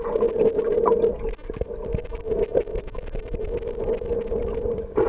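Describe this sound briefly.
Underwater sound of a swimming pool picked up by a submerged camera: muffled water rumble and gurgling under a steady hum.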